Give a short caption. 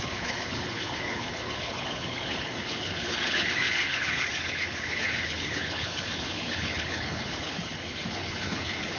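Amtrak Northeast Regional passenger coaches rolling past at close range: steady wheel-on-rail rumble with a faint high wheel squeal at times.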